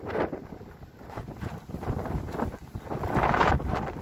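Wind buffeting a phone's microphone in uneven gusts, with a strong gust about three and a half seconds in.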